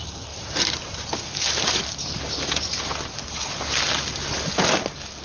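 Rustling and scattered light knocks of fishing tackle being handled and lifted out of a car boot, with a louder pair of knocks near the end.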